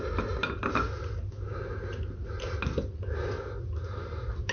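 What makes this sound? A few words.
screwdriver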